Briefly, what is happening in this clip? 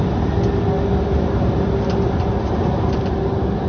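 Steady road and engine noise inside a truck cab moving at highway speed.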